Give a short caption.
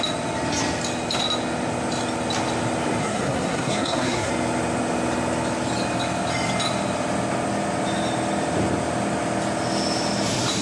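Steady hum of a running six-head beer bottle filler, with glass beer bottles clinking now and then as they are set on and lifted off the filling heads.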